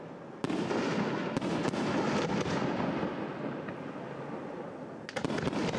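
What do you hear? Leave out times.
Aerial fireworks display.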